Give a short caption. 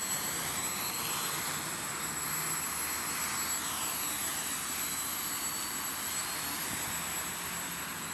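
Small quadcopter's electric motors and propellers buzzing steadily as it hovers low over the ground, holding height on sonar altitude hold.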